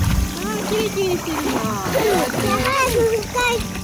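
Pool water splashing as a toddler scoops it onto his face with his hands. Young children's voices run through it, and a high-pitched child's voice rises about three seconds in.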